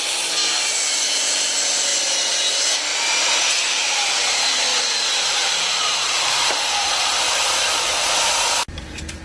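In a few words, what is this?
mitre saw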